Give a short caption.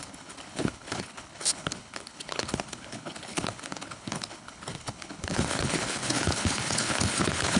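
Steady rain, heard as a haze of many fine drop ticks.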